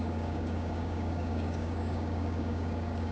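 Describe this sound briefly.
Farm tractor engine running steadily, heard from the hood beside the exhaust stack: a loud, even, deep drone with a few steady tones above it that hold unchanged throughout.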